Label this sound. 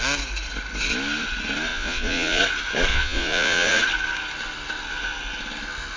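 dirt bike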